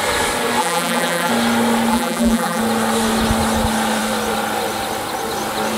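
Electric motor and propeller of a Dynam Waco radio-controlled biplane flying at a distance, a steady hum that rises a little in pitch near the end.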